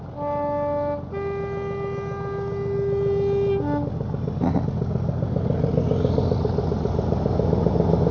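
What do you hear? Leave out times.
Class 37 diesel locomotives' English Electric V12 engines growling under power as the train approaches and passes.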